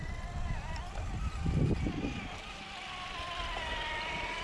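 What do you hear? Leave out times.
Traxxas TRX-4 RC crawler running on Deep Terrain Traxx track units: a steady electric motor and gear whine that shifts slightly in pitch with the throttle.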